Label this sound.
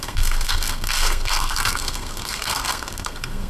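foil wrapper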